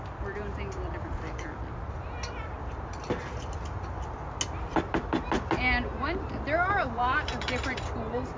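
Steady low wind rumble on the microphone, with a quick run of five or six sharp knocks from the work table about five seconds in, followed by quiet voices in the background.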